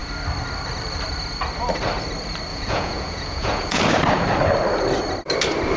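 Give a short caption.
Shotgun shots at clay targets.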